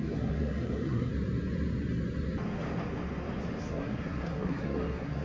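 Steady low rumbling background noise with faint voices mixed in, a restaurant's room ambience. Its tone changes abruptly about two seconds in.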